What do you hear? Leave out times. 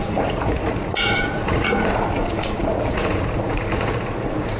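Beef stock poured into hot fried masala in a steel pot.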